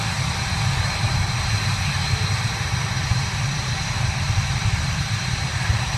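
BAE Hawk T1 jets' turbofan engines running at idle while lined up on the runway: a steady low rumble with a thin, constant high whine over it.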